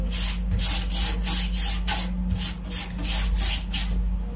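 Pastry brush spreading melted butter over a sheet of phyllo pastry in a tray, a quick run of short brushing strokes, about four or five a second.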